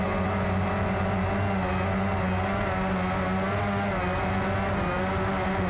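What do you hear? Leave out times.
Cheerson CX-20 quadcopter's brushless motors and propellers whining steadily in flight, heard close up from the drone's own onboard camera. The pitch wavers slightly as the motors adjust their speed.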